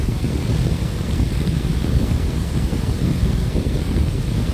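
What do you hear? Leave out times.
Small wind-turbine propeller spinning at a steady speed, a continuous low whirring rumble that neither rises nor falls.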